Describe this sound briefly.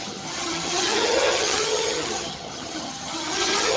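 Radio-controlled off-road buggy running laps on a dirt track, its motor pitch rising and falling over and over as it accelerates down the straights and backs off for the corners and jumps.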